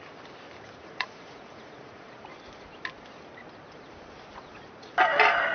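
A chicken squawks loudly near the end, a harsh call that falls in pitch. Before it, two sharp clicks stand out over a faint steady background.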